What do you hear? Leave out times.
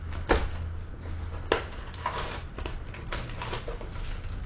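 Plastic trading-card pack wrappers crinkling and tearing as basketball card packs are opened and handled, with cards rustling. The sound is a run of irregular sharp crackles and rustles.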